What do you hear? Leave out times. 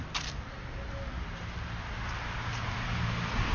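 A car going by on the street.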